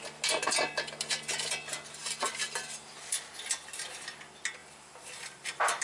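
Loose steel parts clinking and knocking by hand: a rear wheel spindle, its dust cover and mounting nuts being fitted onto the axle. Irregular light metallic clicks, loudest about half a second in and again near the end.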